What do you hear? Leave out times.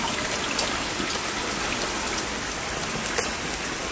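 Steady rain falling, an even hiss with scattered faint drop ticks.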